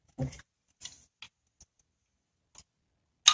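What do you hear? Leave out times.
Plastic parts of a CD-ROM drive's housing clicking and scraping as the tabs are squeezed and the drive is worked out of its casing.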